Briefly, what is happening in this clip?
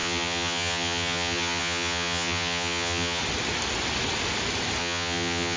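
Heavy rain pouring steadily onto a street, lawns and trees, a dense even hiss.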